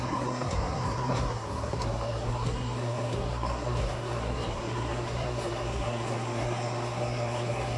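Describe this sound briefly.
Farm tractor's diesel engine running steadily while its front loader pushes and scoops gravel, the engine note dipping slightly now and then.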